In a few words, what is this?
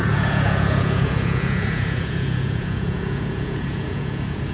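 traffic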